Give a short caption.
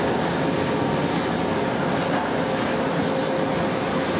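Wood sawdust pellet mill running: a loud, steady mechanical rumble and rattle with a constant hum through it.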